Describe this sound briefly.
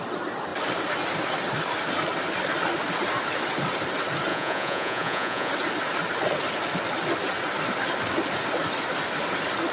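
River rapids.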